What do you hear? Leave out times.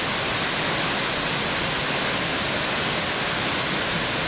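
Tall waterfall falling in several strands onto rocks.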